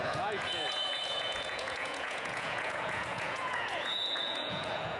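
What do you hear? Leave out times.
Echoing voices and chatter in a gymnasium during a volleyball game, with the ball being hit and bouncing on the hardwood court.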